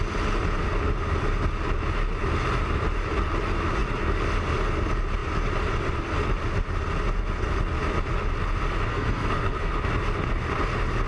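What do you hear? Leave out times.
Triumph Speed Triple's three-cylinder engine running at a steady cruise, mixed with wind and road noise over the onboard camera.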